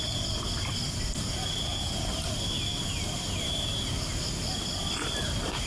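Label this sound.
insects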